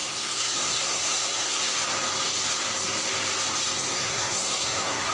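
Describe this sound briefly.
An air blower running steadily.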